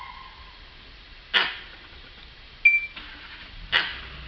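Dholes calling at a kill: a short held whistle near the start, a brief high whistle partway through, and two sharp yelping squeaks.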